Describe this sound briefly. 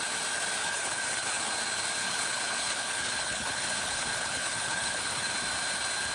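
Hoover WindTunnel 3 High Performance upright vacuum cleaner running steadily: a loud, even rush of air with a steady high motor whine.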